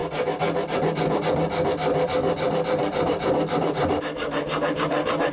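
Metal file rasping across a cello's ebony nut in quick, even back-and-forth strokes, several a second, shaping the nut flush with the end of the fingerboard.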